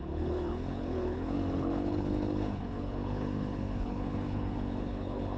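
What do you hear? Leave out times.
Honda 230 dirt bike's four-stroke single-cylinder engine being ridden on a trail.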